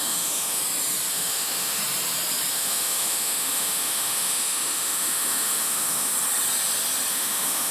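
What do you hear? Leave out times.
White noise played through an Edifier R1280T active bookshelf speaker, set with bass at minimum and treble near full: a steady, treble-heavy hiss.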